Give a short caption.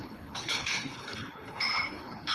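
Ceramic tableware and utensils clinking.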